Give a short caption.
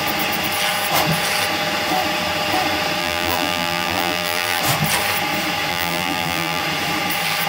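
Prusa MK4 3D printer fitted with a pellet extruder, running a print: a steady, faint whine of stepper motors with scattered clicks as the print head moves.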